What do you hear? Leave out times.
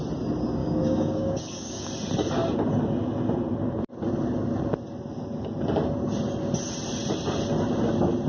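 Interior ride noise of an articulated city bus.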